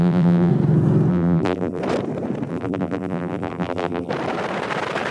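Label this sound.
motorcycle engine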